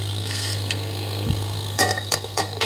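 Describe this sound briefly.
Foot-controlled engraver handpiece with a newly fitted piston, running with a steady mechanical buzz as the piston hammers rapidly.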